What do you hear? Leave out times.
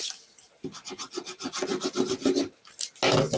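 Paper rubbing and sliding against card stock as patterned paper pieces are glued and pressed down on a wooden desk: a quick run of short scratchy strokes.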